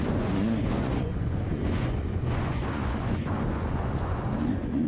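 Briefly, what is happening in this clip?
Husqvarna TE300i's 300 cc two-stroke engine running hard under riding load in deep sand, its pitch rising and falling as the throttle is worked.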